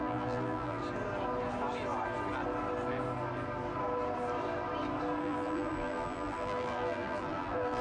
Mitte, Berlin, Germany - Museum Insel